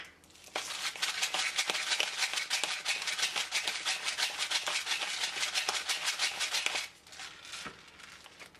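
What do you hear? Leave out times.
Pepper mill grinding black pepper.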